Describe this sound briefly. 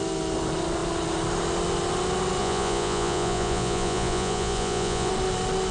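Multirotor drone's electric motors and propellers whining steadily, recorded close up by the onboard camera.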